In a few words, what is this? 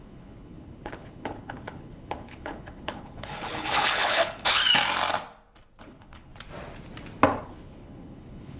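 impact driver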